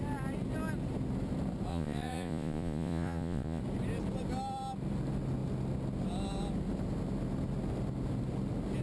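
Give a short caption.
Small propeller plane's engine droning loudly and steadily, heard from inside the cabin.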